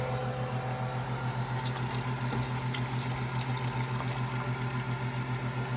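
Juice from a can of green beans poured into a pot of soup, splashing and trickling from about one and a half seconds in until about five seconds in. A steady low hum runs underneath throughout.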